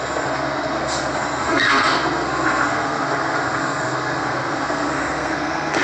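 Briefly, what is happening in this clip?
Steady hum of machinery at a river bridge construction site, broken by three short, sharp noises.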